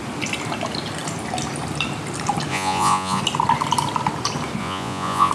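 Pineapple juice poured from a can over ice cubes in a tall glass: liquid trickling and splashing, with many small clicks.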